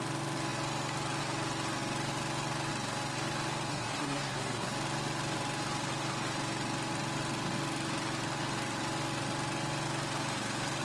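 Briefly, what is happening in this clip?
Kohler 25 hp gasoline engine running at a steady speed, driving a small 25-cubic-foot feed mixer that is turning over a load of hay.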